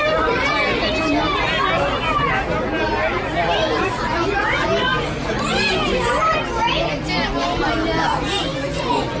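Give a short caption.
Spectators' chatter: many voices talking over one another at once, with no single voice standing out, at a steady level throughout.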